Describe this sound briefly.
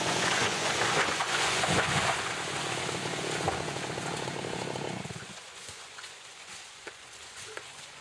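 Chainsaw running at full throttle in the back cut of a red oak.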